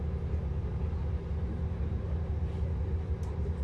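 Passenger train running, a steady low rumble with a constant hum, as heard aboard the coach.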